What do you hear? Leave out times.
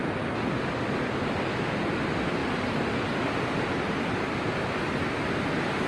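Surf washing onto a sandy beach: a steady rush of waves that swells and eases gently.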